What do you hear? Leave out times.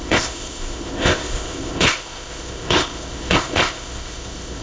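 A Roman candle firing a long string of sharp pops, one for each ball it shoots, irregularly spaced and sometimes two in quick succession.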